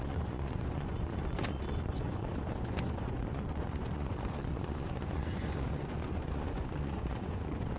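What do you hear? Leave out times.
Steady wind rush and road noise from a moving vehicle, with wind buffeting the microphone.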